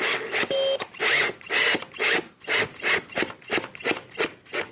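Cordless drill-driver driving screws through a Telecaster's bridge plate into the wooden body, in about a dozen short bursts that come faster toward the end.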